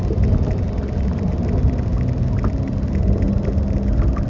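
Wind buffeting the microphone on an open boat, a steady low rumble, with a faint quick ticking running through it.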